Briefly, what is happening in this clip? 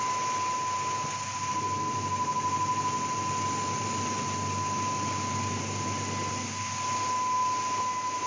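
Radish washing and air-drying line running: a steady industrial machine noise with a constant high-pitched whine.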